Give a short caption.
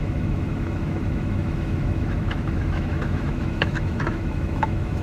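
Drink-mix powder being poured from a paper packet into a plastic water bottle.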